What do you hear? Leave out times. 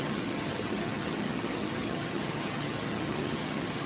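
CNC laser cutting machine cutting holes in sheet metal: a steady hiss and hum that runs without a break, its high hiss dropping away briefly several times as the head stops and starts between cuts.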